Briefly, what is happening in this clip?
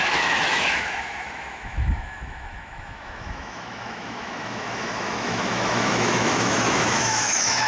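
Express passenger trains passing at speed.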